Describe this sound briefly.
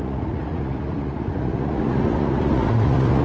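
Heavy truck's diesel engine running steadily.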